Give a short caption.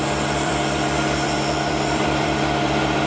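Milling machine running with a hand-ground T-cutter, made from an old blunt end mill, taking a continuous cut in a workpiece held in a vise. Steady motor and spindle hum with cutting noise and a fast low pulsing.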